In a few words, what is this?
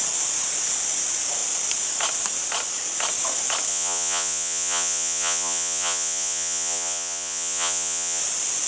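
insects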